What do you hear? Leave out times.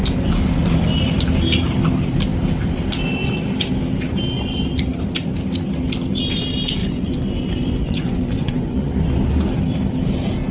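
Close-miked eating sounds of a person eating a rice meal by hand: chewing with many small wet clicks and smacks, scattered irregularly, over a steady low hum.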